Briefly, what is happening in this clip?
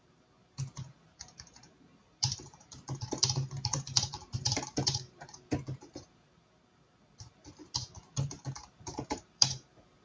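Typing on a computer keyboard in four quick spurts of keystrokes.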